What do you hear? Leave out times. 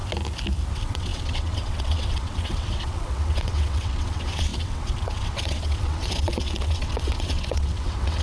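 Crushed boilie crumbs being dropped and packed into a PVA bag by hand, giving scattered small crackles and clicks over a low steady rumble.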